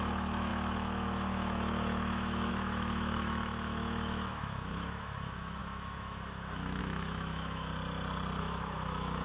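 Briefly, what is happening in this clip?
Small garden tractor engine running under load in thick mud. It holds a steady note, and its pitch drops and picks up again a few times.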